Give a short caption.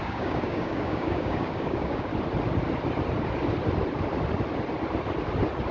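Foaming wake churning behind a ship's stern, with wind buffeting the microphone.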